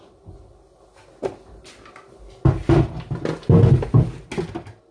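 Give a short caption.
Kitchen handling noises: scattered knocks.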